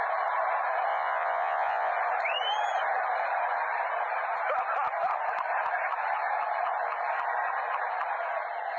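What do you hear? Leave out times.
Steady stadium crowd noise, many voices blending into a dense din, heard through a phone's microphone.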